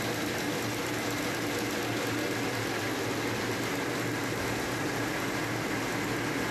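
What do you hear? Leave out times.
High-speed needle looms running at full speed while weaving narrow webbing tape: a loud, steady machine noise with constant high tones over it and no let-up.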